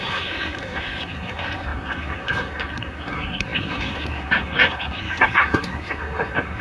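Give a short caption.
Chickens and ducks calling.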